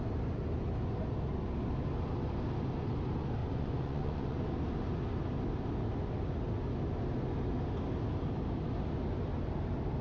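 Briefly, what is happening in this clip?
Helicopter in flight, heard from inside the cabin: steady, loud engine and rotor noise.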